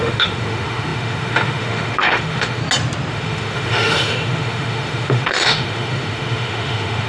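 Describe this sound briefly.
Scattered clinks and knocks of metal tongs and a wooden rolling pin against an iron tawa and rolling board while roti is rolled and turned over a wood fire.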